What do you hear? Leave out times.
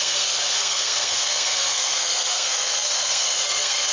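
Large sawmill band saw ripping lengthwise through a heavy log slab.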